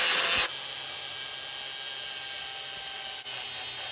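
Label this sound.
angle grinder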